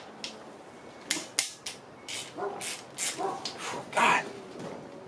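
Ratchet and socket working the oil pump bolts loose on a Honda K24A engine block: irregular sharp metallic clicks and clinks, with a louder rasping noise about four seconds in.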